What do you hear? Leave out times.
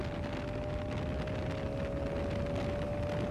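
Heavy wind noise on the microphone at high road speed over the Bajaj Pulsar RS200's 199.5 cc single-cylinder engine. The engine note climbs slowly as the bike accelerates.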